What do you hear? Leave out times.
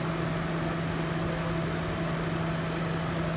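Wood-Mizer LT70 sawmill running while the saw head is set up on the log.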